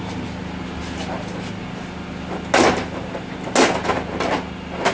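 Two sharp knocks about a second apart near the middle, then a few lighter taps, over a steady low hum: parts and tools being handled on a workbench.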